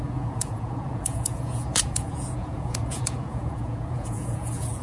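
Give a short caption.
Fingertips and long painted nails tapping and brushing against the phone camera: scattered sharp clicks at irregular intervals.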